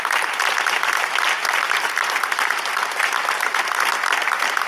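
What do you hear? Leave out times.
Crowd applauding with many hands clapping.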